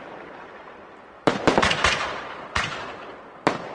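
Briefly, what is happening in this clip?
Fireworks display.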